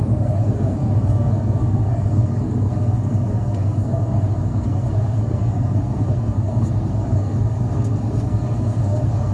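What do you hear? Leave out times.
ATR 72 twin-turboprop airliner droning steadily in the climb, heard inside the passenger cabin: an even, low propeller hum over a wash of engine and air noise.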